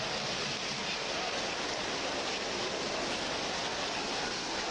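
S gauge model trains running on a show layout: a steady rumbling whir of wheels on track blended with the constant noise of the exhibition hall.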